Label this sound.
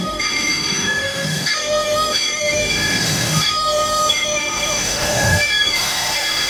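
steam locomotive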